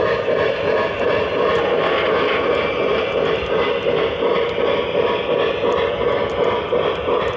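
O gauge three-rail model train, a Legacy 0-6-0 steam locomotive pulling freight cars, running along the track: a steady rolling rumble with faint small clicks.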